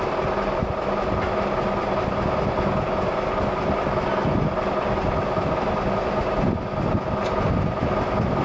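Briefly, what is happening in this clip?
Steady mechanical drone like a running engine, holding one even pitch.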